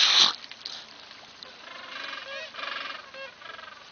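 A brief loud rush of noise just after the start, then an animal's repeated honking calls, pulsing for about a second and a half in the second half.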